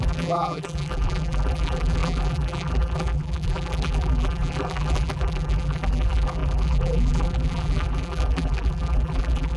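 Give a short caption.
Heavy rain and hail pelting a moving car, heard from inside the cabin as a steady drumming hiss over the low rumble of the car driving.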